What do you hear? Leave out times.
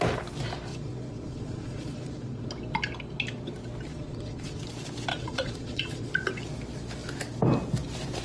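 Scattered clinks and knocks as a glass olive oil bottle and gloved hands handle squash halves on a metal baking sheet.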